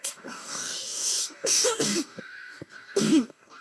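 A person coughing in harsh, voiced bursts: a long hissing breath first, then one coughing fit a bit under two seconds in and two more short ones near the end.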